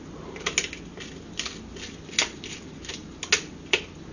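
Pepper shaker shaken over a bowl of soup: an irregular run of sharp clicks and taps, about a dozen over three seconds, starting about half a second in.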